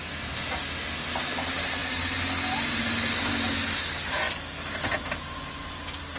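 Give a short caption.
Lifted Jeep Wrangler Rubicon's engine running steadily at low revs as it crawls over rock and roots, with a few sharp knocks.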